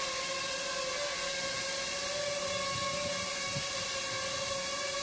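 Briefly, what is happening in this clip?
Homemade quadcopter's brushless motors and propellers buzzing steadily as it hovers and manoeuvres, the pitch wavering slightly.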